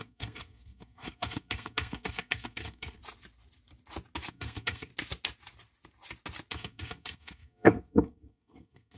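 A deck of oracle cards being shuffled by hand: quick runs of crisp flicks as the card edges slip past one another, with short pauses between runs. Two louder knocks come about seven and a half seconds in.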